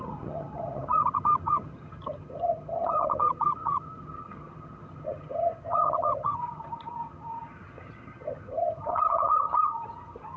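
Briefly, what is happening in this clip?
Zebra dove (perkutut) cooing.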